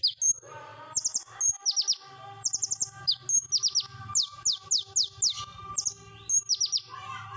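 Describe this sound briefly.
Copper-throated sunbird (kolibri ninja) singing.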